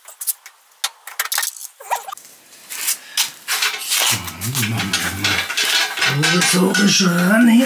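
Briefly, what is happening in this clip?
Scattered metallic clinks, taps and rattles of a racing expansion-chamber exhaust and tools being handled as the exhaust is offered up to a moped and tied in place with cable ties.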